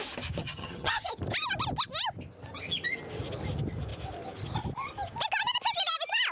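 Shrill screams that bend up and down in pitch, in two bouts: one about a second in and a longer, wavering one near the end.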